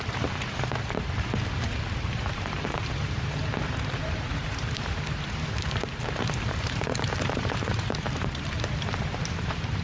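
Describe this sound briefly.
Steady rain falling on leaves and the forest floor, with many scattered sharp drips and taps.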